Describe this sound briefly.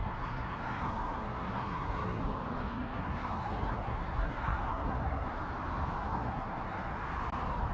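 Steady rush of wind and road noise from riding an e-bike through city streets, with traffic in the background.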